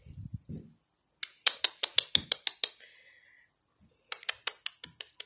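Two quick runs of sharp clicks, about six a second, the first about a second in and the second near the end, made to get a Serama hen to stand and pose. There is a short low rumble at the start.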